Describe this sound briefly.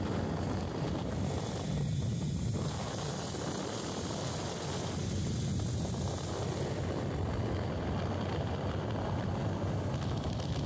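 Motorcycle riding along at road speed.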